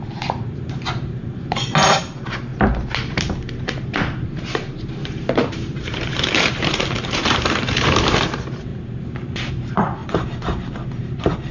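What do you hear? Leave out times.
Kitchen prep: a chef's knife knocking on a wooden cutting board as mushrooms are sliced.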